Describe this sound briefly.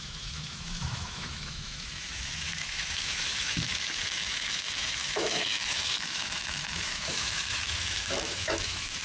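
Steak sizzling on the grate of a portable gas grill.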